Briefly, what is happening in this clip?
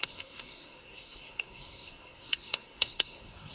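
Light, sharp clicks and clinks of a small steel hand tool tapping against a rough pink crystal held in the hand, coming in small clusters of taps with pauses between.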